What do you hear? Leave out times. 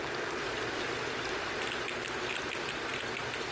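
Steady running water, like a stream of water splashing into a basin.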